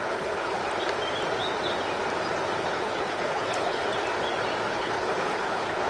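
Steady rush of a river's flowing water, even and unbroken, with a few faint high chirps about a second in; the sound cuts off abruptly just before the end.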